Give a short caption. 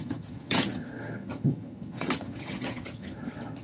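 Zip-top plastic bag crinkling in irregular rustles as hands open it and slide a folded damp paper towel inside.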